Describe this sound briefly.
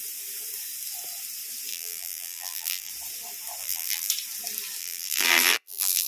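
Onion, grated coconut and curry leaves sizzling in a frying pan as they are stirred.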